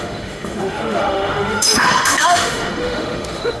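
Épée blades clinking in a bout, then about two seconds in the electric scoring machine's tone sounds suddenly for a double touch, joined by a shout.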